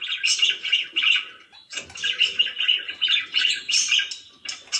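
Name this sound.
budgerigar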